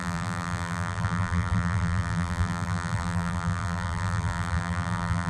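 Distant John Deere S790 combine harvester working, heard as a steady low rumble with an even hiss above it.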